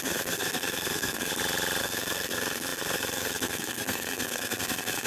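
Toyan LF200 miniature two-cylinder four-stroke engine being turned over by its electric starter: a steady mechanical whine with irregular sharp pops, without the engine catching. This is the gasoline-conversion engine that the builder cannot get to run, which he suspects is down to the fuel premix or carburettor tuning at altitude.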